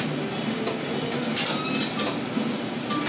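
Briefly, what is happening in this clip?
Container gantry crane machinery running: a steady rattling rumble of steel wheels on rails, with scattered sharp clicks and a few short high squeaks.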